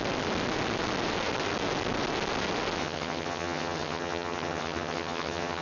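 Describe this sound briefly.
Onboard sound of an RC model airplane's motor at takeoff power and in the climb.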